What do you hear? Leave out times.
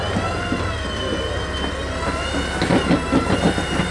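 Electric winch motor whining under load, its pitch wavering slowly as it pulls the Jeep over the rocks.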